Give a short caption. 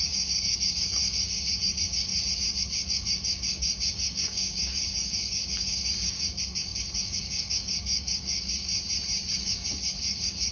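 Steady chorus of insects: a continuous, high, rapidly pulsing buzz.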